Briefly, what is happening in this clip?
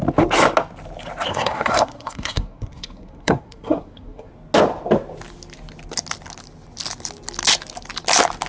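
Foil-wrapped trading card packs and their cardboard hobby box being handled: scattered sharp crinkles, snaps and tearing.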